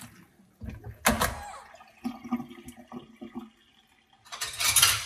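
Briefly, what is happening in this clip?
Water splashing on and off in a stainless-steel kitchen sink as fruit and a plate are washed, in several separate spells with short knocks from handling between them.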